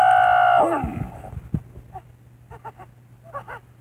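A voice lets out one loud scream, held at a steady pitch for about a second before it drops away, followed by a few faint short clicks.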